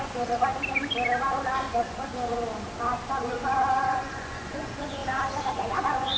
dawn in Munnar - over the valley 4